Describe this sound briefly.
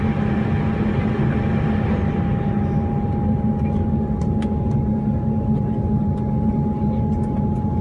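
Saab 340B+ GE CT7 turboprop engine running on the ground.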